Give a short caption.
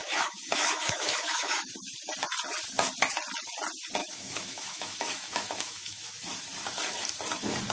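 Mustard seeds, chana dal and urad dal frying in hot oil in a kadai as a tempering, crackling and sizzling while they are stirred.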